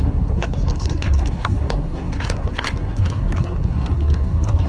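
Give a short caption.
Pit bull–German Shepherd mix dog biting and chewing raw beef lung.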